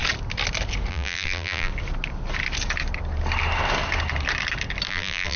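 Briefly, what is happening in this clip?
Rustling and light clinking of small objects being handled, like a bag or package being rummaged through, with many small scattered clicks.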